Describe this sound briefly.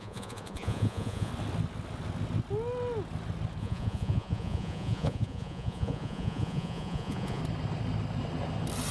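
Fishing reel cranked hard against the heavy pull of a large sturgeon.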